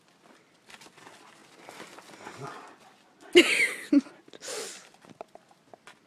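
Dogs tussling in snow, with faint scuffling, then one dog gives a short, loud cry about three and a half seconds in and a second shorter one about a second later.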